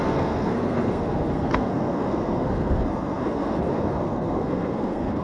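Ocean surf washing steadily in the shallows, with wind on the microphone.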